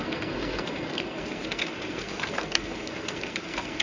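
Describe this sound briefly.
Rain falling hard, with many single drops ticking on the window glass, over a steady rush of rain.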